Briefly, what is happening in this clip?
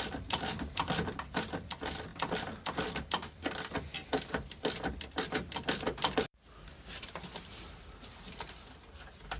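Socket ratchet clicking in quick runs as it backs off a snowmobile engine-mount nut with a 9/16 socket.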